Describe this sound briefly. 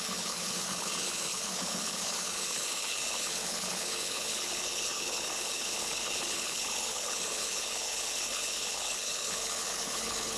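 Electric angle polisher running steadily with its pad pressed on a car's painted panel: a constant motor whine mixed with the whirr of the pad on the paint.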